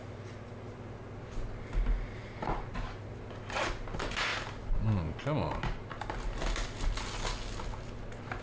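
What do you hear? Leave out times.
Plastic crinkling and rustling in irregular bursts as trading cards are handled, slid into plastic sleeves and holders, and stacked.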